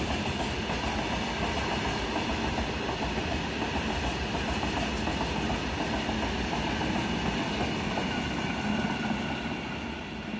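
Freight train of covered goods wagons rolling past: a steady rumble and clatter of wheels on the rails, with a steady high whine over it. The sound fades near the end as the rear of the train goes by.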